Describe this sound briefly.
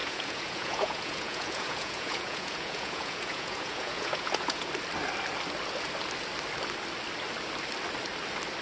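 Steady rush of a flowing creek mixed with heavy rain falling.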